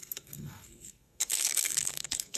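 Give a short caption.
A clear plastic wrapper crinkling and tearing as it is opened by hand.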